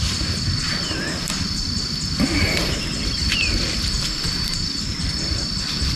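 A steady high-pitched insect trill goes on unbroken, over a low outdoor rumble. A few faint ticks and a couple of short chirps come through.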